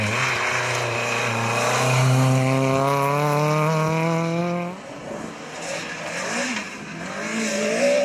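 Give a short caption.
Rally cars at full throttle on a gravel stage.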